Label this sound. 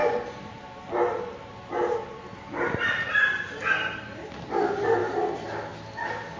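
dog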